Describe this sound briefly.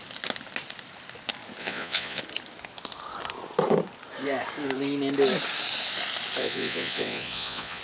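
Bacon-stuffed brook trout sizzling in a cast-iron skillet over a campfire: a steady frying hiss with many scattered sharp pops.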